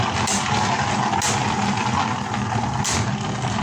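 Two Beyblade spinning tops, Winning Valkyrie and Kerbeus, whirring on a metal arena floor with a steady hiss, broken by three sharp clicks.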